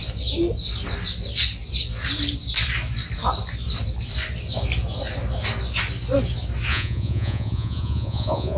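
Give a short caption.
Chickens clucking now and then, over a continuous fast, high-pitched chirping.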